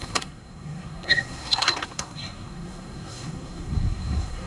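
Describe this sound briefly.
Metal floor jack and its long handle being set down and positioned: repeated clanks, rattles and scraping in separate bursts, with sharp clicks in between.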